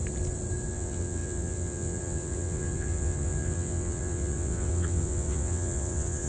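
A cat eating wet food from a metal dish, with a few faint licking and chewing clicks. Under it runs a steady high-pitched hiss and a low rumble.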